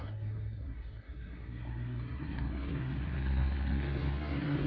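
A motor running with a steady hum, growing gradually louder.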